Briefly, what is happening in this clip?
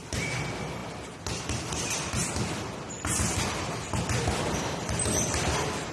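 Punches landing on an Everlast heavy punching bag.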